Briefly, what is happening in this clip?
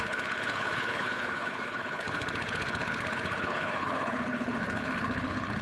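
Kubota single-cylinder diesel walking tractor running hard as it hauls a trailer loaded with sacks of rice, its engine speed rising and falling.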